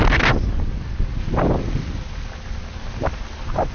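Wind buffeting a camera microphone held on a pole out of a moving car's window: a loud blast at the start and a smaller gust about one and a half seconds in, over a steady low rumble.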